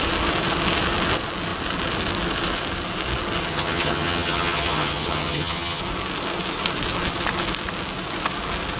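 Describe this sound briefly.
A bicycle ride along a paved trail.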